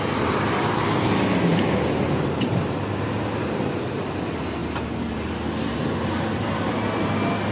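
Tanker trucks driving past on a road: a steady mix of truck engine and tyre noise.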